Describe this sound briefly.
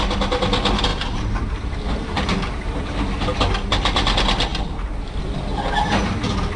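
Excavator-mounted hydraulic breaker hammering on broken concrete, over the excavator's diesel engine running under load, heard from inside the cab.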